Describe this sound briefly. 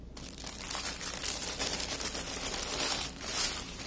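Clear plastic bags crinkling as small packets of diamond-painting drills are handled and pulled out of a larger plastic bag.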